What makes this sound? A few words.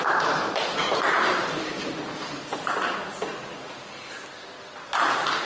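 table tennis ball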